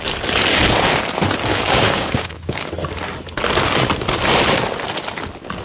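Blue woven-plastic IKEA bag rustling and crinkling in repeated swells as it is opened out and handled, with boxed vinyl figures being slid into it.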